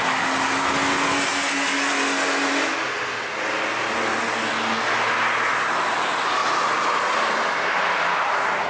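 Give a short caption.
Several road cars driving past on a race track one after another, engines running hard, their pitch rising and falling as they accelerate and lift through the corners.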